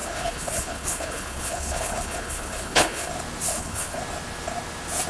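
Oil-painting brush scratching and scrubbing thinned paint onto a painting panel in quick, irregular short strokes, like the little downstrokes used to suggest water. A single sharp tap about two and a half seconds in.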